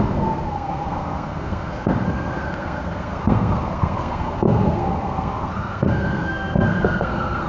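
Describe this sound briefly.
An emergency vehicle siren wailing.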